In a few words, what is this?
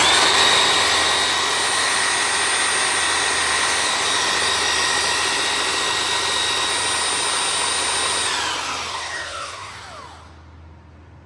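belt sander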